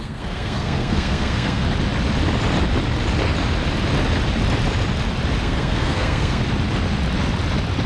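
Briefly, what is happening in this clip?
Wind rushing over the microphone of a bike-mounted camera as a road bicycle rolls along at speed.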